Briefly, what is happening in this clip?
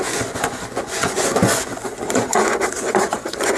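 Hands pressing self-adhesive dollhouse tape wire along a foam-core wall: irregular rustling and scraping with scattered sharp taps.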